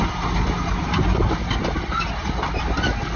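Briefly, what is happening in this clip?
Komatsu D60P crawler bulldozer's diesel engine working hard as it pushes soil.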